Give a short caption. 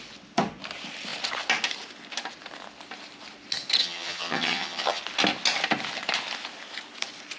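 Crinkling and rustling of a plastic dry bag being handled and its top folded shut, with irregular sharp crackles throughout.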